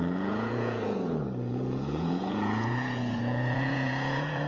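Isuzu D-Max V-Cross pickup's diesel engine revving under load as it pulls up a steep sandy rut, its note rising and falling several times and dropping away near the end.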